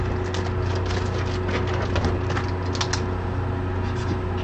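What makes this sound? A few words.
handling noise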